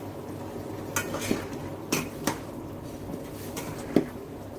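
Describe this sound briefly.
Metal spatula clanking and scraping against a stainless steel pot as chicken pieces are stirred, with a glass pot lid set on and lifted off. Scattered sharp knocks sound over a steady low hum.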